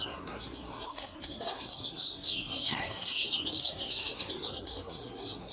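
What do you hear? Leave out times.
Many baby chicks peeping constantly in a crate, a dense chorus of rapid high cheeps.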